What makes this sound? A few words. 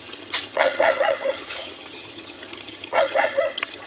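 animal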